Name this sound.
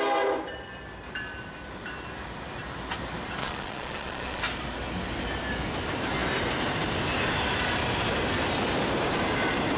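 freight train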